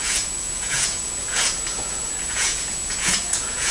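Vegetable peeler scraping the thick skin off a cucumber in a series of faint strokes, about one a second.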